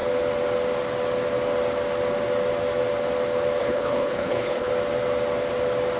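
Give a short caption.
Steady electrical or mechanical hum made of two close tones with fainter higher ones above, unchanging throughout.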